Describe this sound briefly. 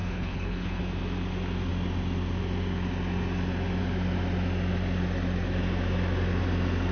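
Bobcat compact track loader's diesel engine running at a steady speed while the machine drives on its tracks, growing gradually louder as it comes closer.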